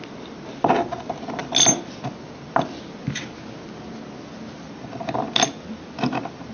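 Metal sewing-machine bobbins clinking and clicking as they are handled and pushed into a short length of PVC pipe: a handful of sharp clinks, the loudest about one and a half seconds in, with a short metallic ring.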